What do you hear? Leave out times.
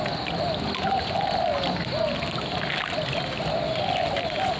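Water trickling and splashing, with scattered sharp clicks, over a wavering call that rises and falls again and again.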